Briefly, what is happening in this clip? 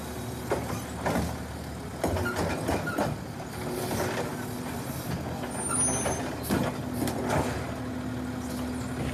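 Automated side-loader garbage truck working at the curb: its diesel engine runs with a steady hum while the hydraulic arm grabs, lifts and dumps wheeled trash carts, with repeated clunks and bangs of carts against the arm and hopper. There are a few brief hisses.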